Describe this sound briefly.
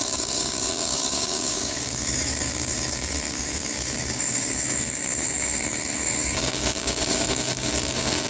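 Portable line boring and bore welding machine at work in a steel pivot bore.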